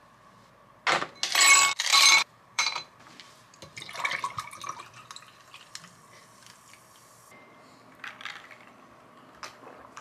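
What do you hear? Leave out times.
Sparkling water poured from a plastic bottle into a glass of ice and an effervescent vitamin, fizzing and trickling.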